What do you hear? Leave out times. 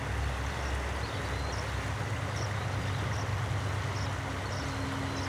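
Steady rush of flowing floodwater under a low, even motor hum. Small birds chirp throughout.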